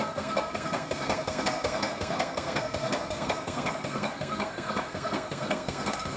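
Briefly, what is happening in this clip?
A restored vintage vertical steam engine running steadily on compressed air, its exhaust making a quick, even beat of puffs. It is running fairly smoothly.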